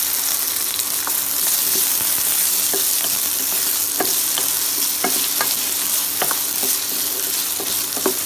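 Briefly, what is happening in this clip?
Diced raw potatoes sizzling in hot oil in a nonstick kadhai, stirred with a wooden spatula that clicks against the pan now and then.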